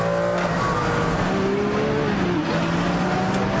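Ferrari Enzo's 6-litre V12 running hard on the track, its note holding steady and then dropping in pitch a little past two seconds in.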